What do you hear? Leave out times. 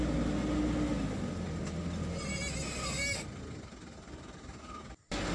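Vehicle engine running while driving slowly over a rough dirt track, heard from inside the cab as a steady low rumble.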